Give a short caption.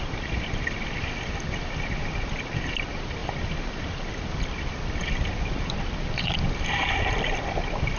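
Muffled water noise recorded underwater: faint steady sloshing and trickling of water moving around the camera.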